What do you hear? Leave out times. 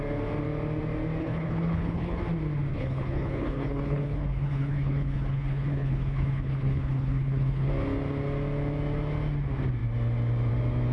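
Porsche 924 race car's four-cylinder engine heard from inside the cabin.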